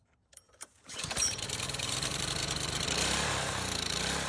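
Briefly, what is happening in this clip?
Small single-cylinder pressure-washer engine on a walk-behind mower, started warm without choke while running on carburetor cleaner alone: several short cranking pulls.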